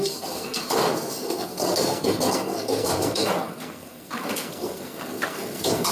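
Metal ladle knocking and scraping against a steel wok while rice is stir-fried and tossed, in irregular clanks, several close together at the start and more near the end.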